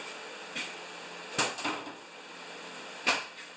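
Light clicks, then two sharp clunks from a pickup truck: the hood release popping the hood latch and a door being shut. A furnace hums steadily underneath.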